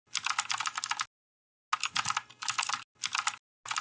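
Keyboard typing: several short runs of quick, sharp key clicks, separated by complete silence.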